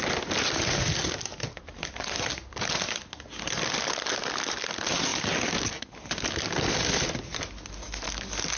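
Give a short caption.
Paper takeaway bag and paper food wrappers rustling and crinkling in repeated bursts as fast food is unpacked.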